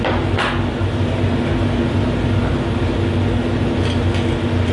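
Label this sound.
pepper mill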